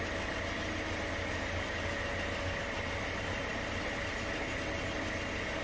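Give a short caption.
Sawmill machinery running steadily: an engine's drone with a steady high whine over it.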